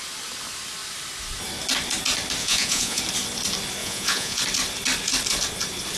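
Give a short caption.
Small hand plane trimming thin wooden kumiko pieces.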